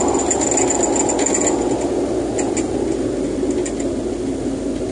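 Fiat 147 race car's four-cylinder engine and drivetrain heard from inside the cabin. The sound drops at the start and then fades steadily. A few sharp mechanical ticks come in the first few seconds.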